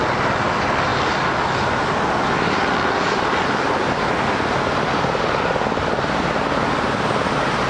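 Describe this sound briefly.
Helicopter in flight overhead.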